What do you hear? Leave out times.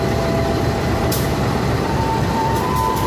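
Diesel engine of a GE CC203 diesel-electric locomotive running steadily while the locomotive stands at the platform.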